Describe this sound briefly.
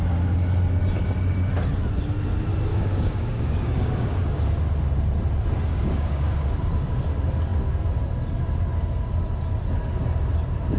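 Honda Gold Wing touring motorcycles heard from onboard a riding bike: a steady low engine and road rumble.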